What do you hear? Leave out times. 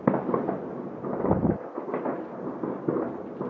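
Many distant fireworks and firecrackers going off at once all over a city: a continuous, dull rumble of overlapping booms and crackles.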